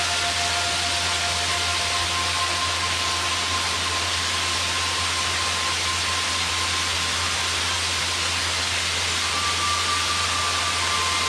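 Waterfall rushing steadily, water pouring over a rock ledge and splashing onto the boulders below.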